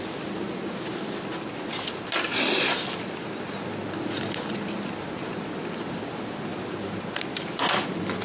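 A craft knife cutting paper: one short rasp a little over two seconds in, then a few light clicks near the end.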